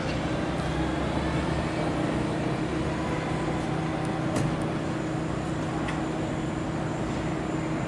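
Steady low hum of an idling vehicle engine over street traffic noise, with a few faint clicks.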